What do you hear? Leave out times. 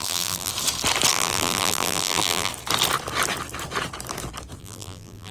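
Zip-top plastic bag crinkling while small hard candies are tipped out of a plastic Easter egg into it. A few light clicks come first.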